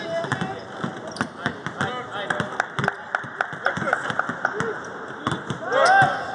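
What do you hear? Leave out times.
Basketballs bouncing again and again on a court during a team practice, with voices calling out over the dribbling.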